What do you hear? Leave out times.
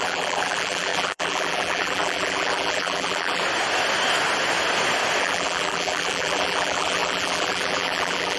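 Stormy sea: a steady, dense rush of wind-driven waves and surf.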